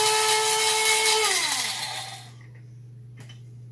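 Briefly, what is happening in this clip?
Small electric blade grinder grinding dehydrated celery into powder.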